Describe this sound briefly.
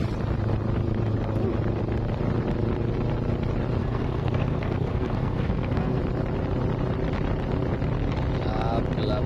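Kawasaki Ninja 250's carburetted parallel-twin engine running at a steady pace while riding, with wind rushing over the handlebar-mounted microphone.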